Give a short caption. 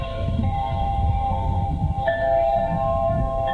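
Chimes ringing, one note after another at uneven intervals, each tone held and overlapping the others, over a low rumble.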